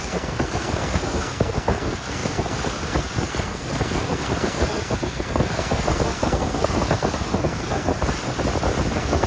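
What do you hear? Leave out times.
Wind buffeting the microphone on a moving boat at sea, over a steady rush of water.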